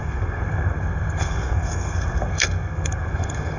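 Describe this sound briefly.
Spinning reel being handled.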